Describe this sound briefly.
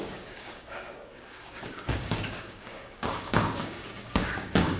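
Boxing gloves landing punches during close-range sparring: a string of about eight irregular dull thuds.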